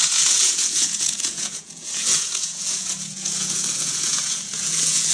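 Plastic cling film being peeled off a soft cake, crinkling and crackling, with a short lull about one and a half seconds in. A faint steady low hum runs underneath.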